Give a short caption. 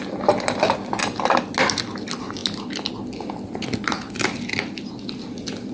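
Miniature poodle crunching dry prescription kibble, in bursts of chewing broken by short pauses.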